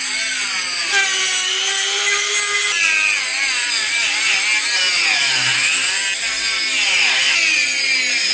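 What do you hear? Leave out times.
Power tool working a steel screw clamped in a vise, a continuous grinding hiss over a steady motor tone that shifts in pitch a few times.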